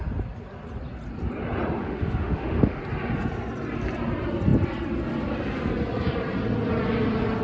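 Twin-turboprop airliner droning overhead as it climbs away, its propeller tones slowly falling in pitch while the sound grows louder.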